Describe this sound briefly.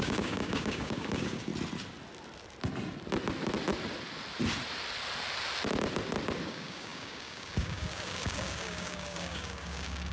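Fireworks display: aerial shells bursting with sharp bangs and crackling in rapid clusters.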